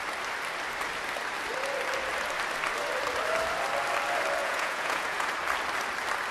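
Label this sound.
audience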